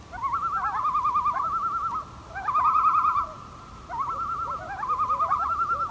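A bird's fast-wavering, trilled calls: four phrases of about a second each, with a few lower rising notes between them.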